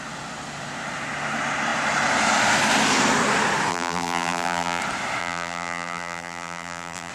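Engine noise of a passing vehicle, swelling to a peak about two and a half seconds in and then slowly fading.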